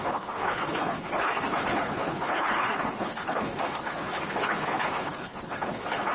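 Wooden black-powder mill running: its brass wheels roll in a wooden trough and its wooden lantern-gear teeth mesh, giving an uneven rattling clatter with short, high squeaks now and then.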